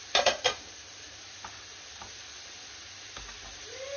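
A spoon stirring chopped mango and pineapple into custard in a plastic tub: a quick clatter of about three knocks just after the start, then a few soft taps.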